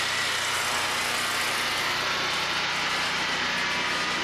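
Predator 13,500 portable generator's gasoline engine running steadily on wood gas from a gasifier.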